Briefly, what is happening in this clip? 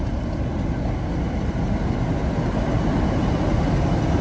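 Class 50 diesel locomotive's English Electric 16-cylinder engine running as it hauls a short train slowly past.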